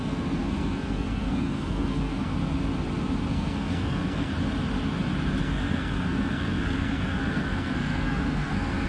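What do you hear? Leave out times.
Cabin noise inside a driverless Kelana Jaya Line LRT train.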